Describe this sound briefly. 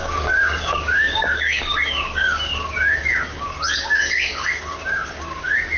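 Small songbirds in an aviary chirping and calling together, a busy run of short sweeping notes overlapping one another, over a steady low hum.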